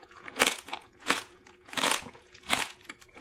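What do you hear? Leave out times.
Close-miked tanghulu, fruit coated in a thin hard sugar shell, being bitten.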